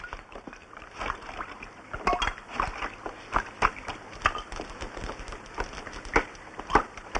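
Water splashing and sloshing in a wooden tub as hands work in it, in irregular splashes and knocks, a few of them louder, about two and a half, three and a half, four and a half, six and a half and seven seconds in.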